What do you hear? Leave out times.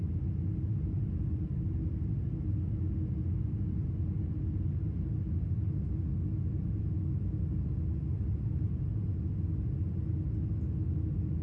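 Cabin noise of a Boeing 777-300ER climbing after takeoff: its GE90-115B engines and the airflow heard through the fuselage as a steady deep rumble with a constant hum.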